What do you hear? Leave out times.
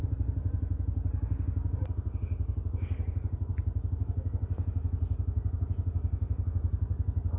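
Steady low hum of an engine or motor running, pulsing rapidly and evenly, with a couple of faint clicks.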